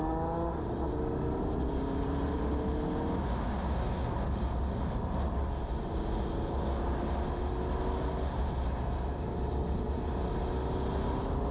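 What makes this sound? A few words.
motorcycle engine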